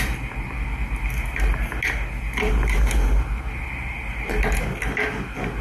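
Scattered faint clicks and light metal taps of small parts being handled: the filter screen being fitted back into a brass pressure washer pump by hand, over a low rumble.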